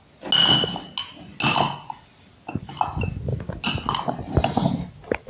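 A spoon clinking against a dish as spoonfuls of dry ingredients are measured into a bowl of flour: three sharp ringing clinks, about a second in, near two seconds and near four seconds, with softer knocks and light scraping between.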